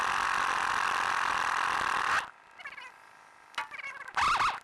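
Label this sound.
impact wrench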